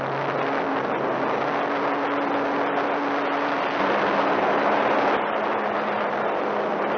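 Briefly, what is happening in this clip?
Radio-controlled model airplane's motor and propeller running, heard from a camera mounted on the plane, under a loud steady rush of wind over the microphone.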